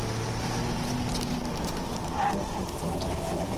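Ford F-150 3.5-litre EcoBoost twin-turbo V6 pulling hard through a drag-race run, heard from inside the cab as a steady drone over road and wind noise.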